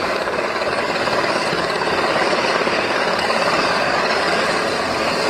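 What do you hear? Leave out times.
Small two-bladed helicopter flying low, its engine and rotor running steadily with a loud, even rush.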